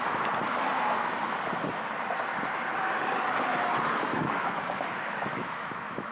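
Road traffic at night: a steady wash of car and tyre noise with a couple of cars passing, fading slowly away near the end.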